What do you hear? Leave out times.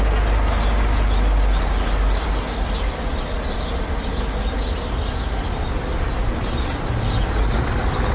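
City street ambience.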